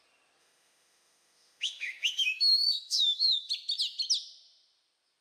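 Male oriental magpie-robin singing one loud phrase of clear whistled notes, held tones and quick upward and downward slurs, starting about one and a half seconds in and lasting about three seconds before fading out.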